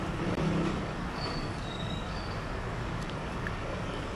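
Steady road traffic noise: a low rumble of passing vehicles, with a few brief, faint high squeaks.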